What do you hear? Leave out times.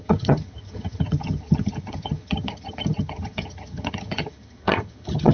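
Metal clinks, knocks and scraping from an old two-sided metal cookie mould and a screwdriver working at its handle joint on a wooden table. The knocks are irregular.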